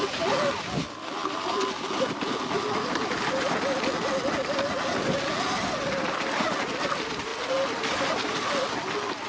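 2021 Sur-Ron Light Bee X electric dirt bike riding on a leaf-covered trail: a faint motor whine that wavers up and down in pitch with the throttle, over a steady rush of tyre noise on wet leaves.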